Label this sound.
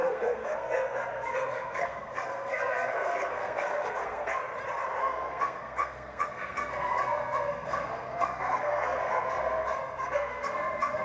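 dog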